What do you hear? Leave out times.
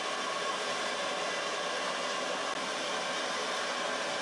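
Steady roaring hiss of a hawker stall's gas burner firing under the pot of boiling noodle water.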